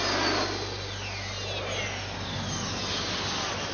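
Jet aircraft flying past overhead: a noisy roar with high whines sliding down in pitch as it passes, over a steady low hum.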